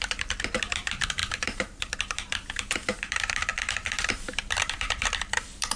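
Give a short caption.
Typing on an NK65 Milkshake Edition 65% mechanical keyboard fitted with Ethereal Panda tactile switches lubed with Tribosys 3203.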